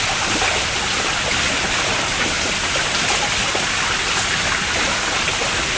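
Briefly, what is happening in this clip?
Steady rush of running garden water, even and unbroken.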